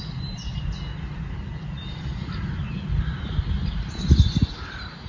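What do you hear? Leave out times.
Birds chirping and singing over a steady low rumble.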